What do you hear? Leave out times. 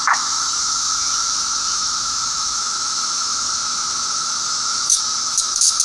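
Periodical cicada held in the fingers, buzzing in loud bursts: a quick run of short pulses.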